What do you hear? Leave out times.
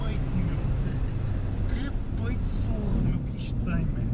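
Tuned Seat Ibiza TDI turbodiesel, running on about 3 bar of boost and heard from inside the cabin, launched from a standstill and accelerating hard through the gears.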